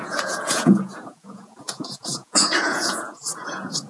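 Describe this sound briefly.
Parts of a stunt scooter being handled during assembly, as the bar is worked into its clamp.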